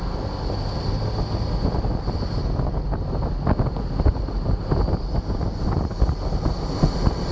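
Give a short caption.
Jeep Wrangler Rubicon engine revving up and falling back as it climbs and crests sand dunes, heard through a hood-mounted camera with wind rushing over the microphone.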